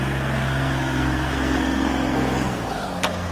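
Trial truck's diesel engine held at high revs under load as the truck climbs out of a dirt pit. The revs drop about two and a half seconds in. A single sharp click comes near the end.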